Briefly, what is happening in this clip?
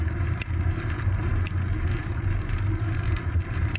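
Wind and road vibration on a GoPro Hero 2 clamped to the seat post of a moving bicycle: a loud, steady low rumble, with scattered clicks and rattles from the bike.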